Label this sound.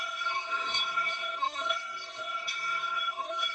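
locomotive bell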